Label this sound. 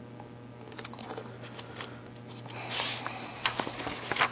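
paper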